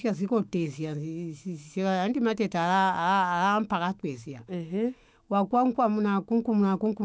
Chinonge, Binga, Zimbabwe - Banene, how did you used to weave those baskets...
Eunice asks her grandmother about how the BaTonga women used to weave the large, heavy-duty baskets. Banene describes how to prepare the Malala leaves (Palm leaves) for the weaving. These baskets are used by BaTonga women in the field work.